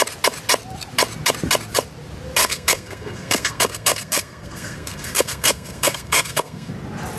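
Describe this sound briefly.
A cleaver slicing lemongrass stalks into thin rings on a wooden cutting board.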